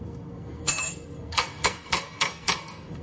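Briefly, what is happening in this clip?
Hammer tapping a cold chisel against the rusty steel bracket of a vintage parking brake lever assembly, in quick runs of metal-on-metal strikes with pauses between.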